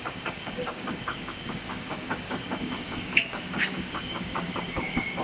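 Web slitting and rewinding machine running, its rollers and winding shafts giving a steady mechanical noise with an even clicking about five times a second. Two sharper clicks come about three seconds in.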